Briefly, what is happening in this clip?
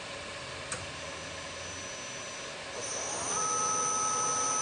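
Milling machine spindle running with an 8mm end mill, cutting flat bottoms into drilled holes in an aluminium dial.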